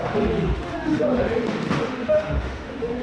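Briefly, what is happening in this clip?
Muay Thai sparring: gloved punches and shin-guarded kicks landing in irregular thuds and slaps, with voices talking over them.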